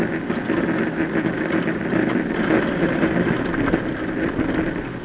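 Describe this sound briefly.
Citroën C2 VTS rally car's 1.6-litre four-cylinder engine heard from inside the stripped cabin, driven hard on a gravel stage, with a steady hiss of gravel under the car.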